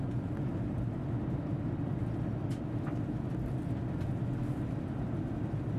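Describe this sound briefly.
Steady low rumble inside the cabin of an Airbus A350 taxiing after landing: wheels rolling on the taxiway and the Rolls-Royce Trent XWB engines at idle, with a few faint clicks.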